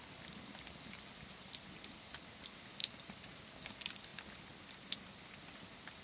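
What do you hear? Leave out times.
Campfire of charred logs burning low to glowing embers, crackling.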